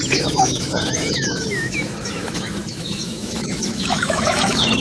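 Birds chirping, with short high calls and a few sliding whistled notes scattered through, over a low steady background rumble.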